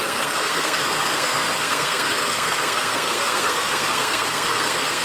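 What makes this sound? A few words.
waterfall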